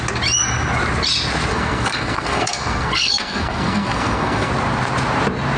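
Latches on a camper trailer's rear door being undone by hand: several sharp clicks and knocks with short squeaks, over a steady low rumble.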